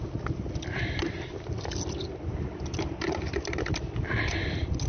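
Small wet yellowtail scad being picked up and dropped among each other on wet concrete: sharp clicks and slaps, the loudest about a second in and a quick run of them about three seconds in, over a steady low rumble.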